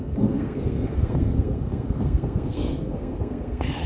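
Wind gusting on the microphone, an uneven low rumble.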